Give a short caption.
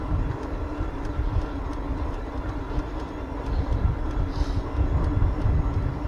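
Wind noise buffeting the handlebar camera's microphone on a moving e-bike, with a steady hum from the bike's Bosch drive motor running in Turbo assist and tyres on tarmac.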